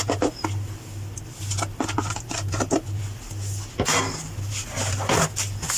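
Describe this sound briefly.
Hands placing pieces of grilled eggplant and pickle on a raw dough base: scattered soft clicks and rustles.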